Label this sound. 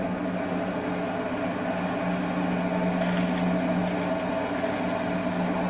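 lathe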